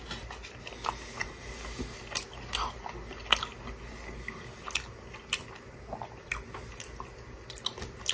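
A person biting and chewing a breaded chicken strip up close, with faint, scattered mouth clicks and smacks.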